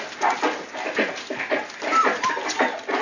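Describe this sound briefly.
Five-week-old Boerboel puppies whining and yelping, many short calls overlapping one another, with newspaper crackling under their paws.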